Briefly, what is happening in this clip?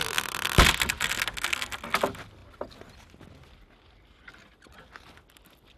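Wrist-thick dead maple trunk, notched all round with a knife, cracking and splintering as it breaks and goes over.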